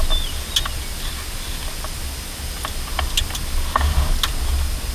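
Scattered sharp clicks and light knocks from cockpit switches and controls being handled during pre-start checks, over a low steady rumble.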